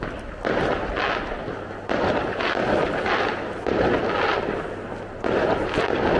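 Aerial firework shells bursting overhead. Five sharp bangs come about a second or two apart, and each is followed by a crackling tail.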